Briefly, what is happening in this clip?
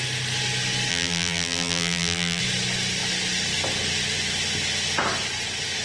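Single-phase induction motor running fast on a three-phase 408 V supply: a steady whirring with a low electrical hum underneath.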